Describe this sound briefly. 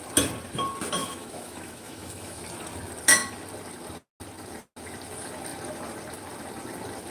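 A steel spoon striking a metal cooking pot as food is stirred.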